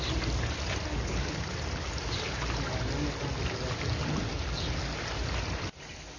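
Steady rushing outdoor noise with a heavy low rumble, cutting off abruptly about five and a half seconds in to a much quieter background.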